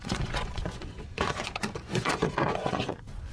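Rummaging in a crammed cabinet: a run of irregular knocks, clatters and rustles as packed items shift and an electric blender is pulled out.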